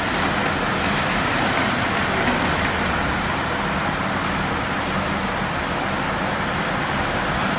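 Torrential wind-driven rain: a steady, even rush heard from indoors through closed window glass.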